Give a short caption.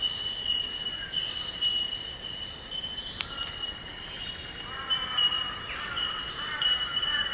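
Outdoor nature ambience: birds chirping and giving short falling whistles over a steady high-pitched drone.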